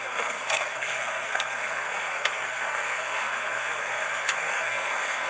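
Steady hiss and a low hum from a webcam microphone, with a few faint clicks.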